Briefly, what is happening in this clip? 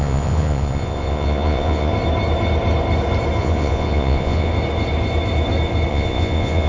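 Irish Rail 071-class GM diesel locomotive running as it hauls a train of coaches through the station: a steady deep engine drone.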